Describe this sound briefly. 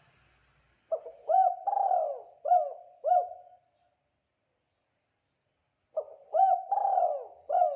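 Spotted dove (tekukur) cooing: five repeated phrases of several short, rising-and-falling coo notes each, separated by short pauses.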